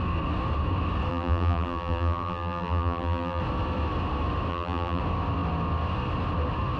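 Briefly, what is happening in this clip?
A motor vehicle running at a steady pace, its engine note holding constant without revving up or down.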